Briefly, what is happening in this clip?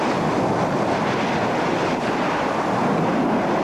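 Lava fountain erupting from a vent: a steady rushing roar of spraying lava and gas.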